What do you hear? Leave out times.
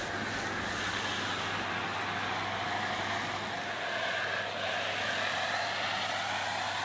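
Pressure-washer foam lance spraying snow foam onto a car's bodywork: a steady hissing spray whose pitch wavers up and down as the jet sweeps across the panels.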